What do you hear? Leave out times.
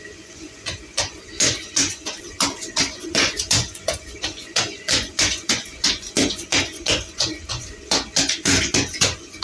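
Hands patting and pressing a sheet of yeast dough down onto a layer of poppy-seed paste.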